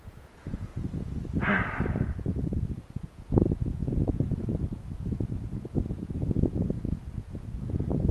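Wind buffeting a body-worn camera's microphone in an open field: an irregular low rumble with rustling, and a brief higher hiss about one and a half seconds in.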